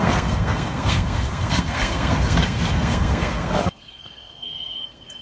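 Lava fountaining from a newly opened eruptive fissure on Kilauea's lower east rift zone: a loud, steady rushing noise broken by many sharp pops and cracks as spatter bursts. About three and a half seconds in it cuts to a much quieter scene where a high, steady beep sounds on and off, with faint chirps.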